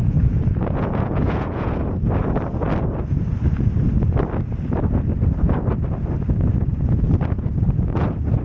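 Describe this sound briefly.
Wind buffeting the microphone during a fast mountain-bike descent on a gravel road. Mixed in is the steady rattle of tyres and bike over loose stones.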